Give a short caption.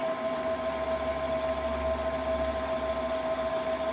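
Milling-drilling machine spindle running with a steady whine while a drill bit is fed into a metal part.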